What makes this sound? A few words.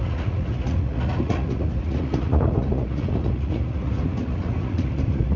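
freight train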